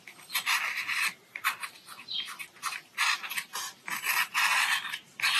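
Metal dip-pen nib scratching across watercolour paper in quick, short, faint strokes, two or three a second, as fine ink lines are drawn.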